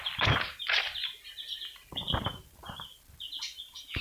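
Pages of a paperback picture book being turned and handled: several short, soft paper rustles and flaps.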